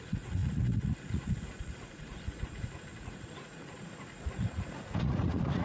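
Wind buffeting the microphone in irregular low gusts, much stronger near the end. Under it, a steady high-pitched drone cuts off suddenly about four and a half seconds in.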